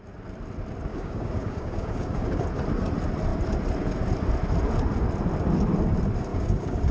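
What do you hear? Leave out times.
7¼-inch gauge miniature steam locomotive running along the track, with a continuous rattle and rumble of the ride.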